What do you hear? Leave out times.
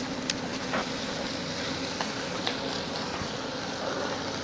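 Pork sizzling on a table grill, a steady hiss of frying fat with sharp, irregular crackles and pops.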